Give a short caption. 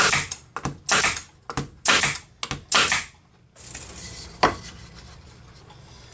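Wooden boards knocking and clattering on a metal-topped workbench as pieces are handled and set down, in irregular clusters of sharp knocks.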